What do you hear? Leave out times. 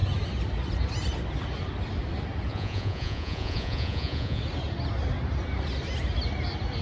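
Many birds chirping in short, scattered calls over a steady low rumble.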